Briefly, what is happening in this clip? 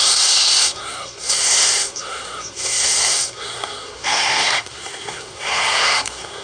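Blowing by mouth into the red oral inflation tubes of a two-chamber airplane life vest to inflate it.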